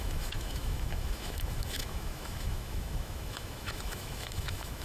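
Small scattered clicks and crisp rustles of a paper tag being handled and fastened to a shot wild turkey's leg, over a low steady rumble.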